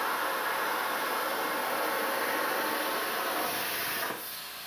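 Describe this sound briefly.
Hypertherm Powermax 30 XP plasma cutter on a CNC table cutting through powder-coated sheet steel.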